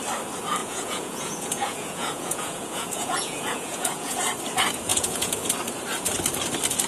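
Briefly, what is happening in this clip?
A Labrador retriever panting steadily with its mouth open, with a few sharp clicks scattered through.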